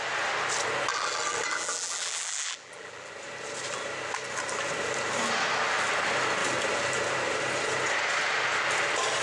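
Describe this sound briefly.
QTJ4-26A semi-automatic concrete block-forming machine running through its forming cycle: a steady motor hum under the rattling clatter of the vibrating mould and steel frame.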